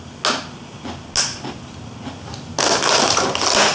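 Plastic film wrapper of a Kinoko no Yama snack packet handled and torn open. Two sharp crackles come first, then about a second of dense crinkling near the end, finishing with a sharp snap.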